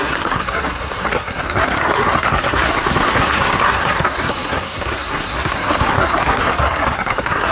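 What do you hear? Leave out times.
1993 Toyota pickup driving fast across a harvested corn field.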